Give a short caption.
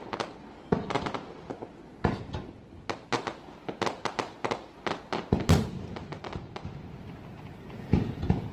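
Fireworks display: aerial shells bursting one after another, many sharp bangs with booming echoes.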